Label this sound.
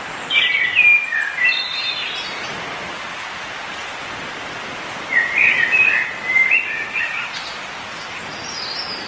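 bird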